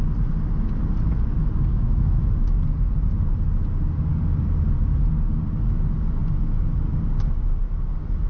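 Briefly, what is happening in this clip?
Renault Trafic van driving along the road: a steady low rumble of engine and tyre noise.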